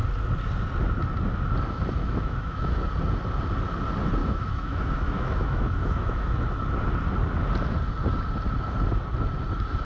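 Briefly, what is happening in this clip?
Wind rushing and buffeting over the microphone at descending speed, a dense low rumble with a steady high-pitched tone running through it.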